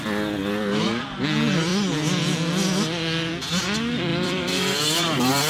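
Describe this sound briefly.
Motocross dirt bike engines revving up and down through the gears as bikes ride past, the sound swelling and fading with each of about five passes.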